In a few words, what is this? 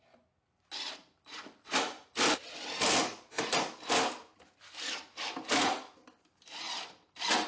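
hand tool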